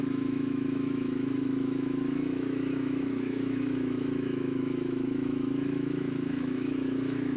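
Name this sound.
ATV engine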